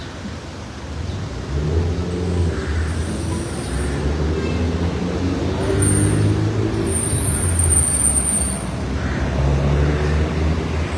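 Street traffic at an intersection: car and SUV engines running and tyres on asphalt as vehicles pass and turn, swelling and fading, with a few brief high hisses.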